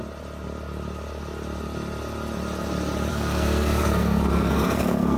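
A motor vehicle's engine running and getting steadily louder over about four seconds, then staying loud.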